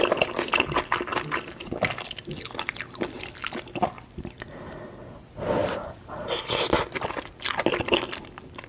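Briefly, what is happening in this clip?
Close-miked mouth sounds of eating saucy Korean-style instant noodles: wet slurping of noodle strands and chewing, full of quick irregular smacks and clicks.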